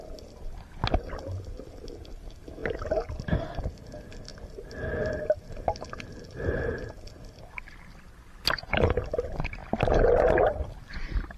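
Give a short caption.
Muffled underwater sound through an action camera's housing: irregular knocks and water movement while a speared fish is handled on the spear shaft.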